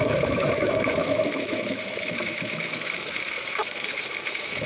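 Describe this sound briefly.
Scuba diver's exhaled bubbles from the regulator, heard underwater.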